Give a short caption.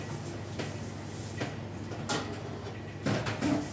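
A sponge scrubbing large round metal trays in a stainless steel sink, with knocks and clanks of the metal pans now and then. A steady low hum runs underneath.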